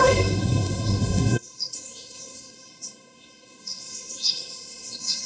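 Street traffic noise with a vehicle horn tooting briefly at the start; it cuts off suddenly about one and a half seconds in, leaving faint bird chirps.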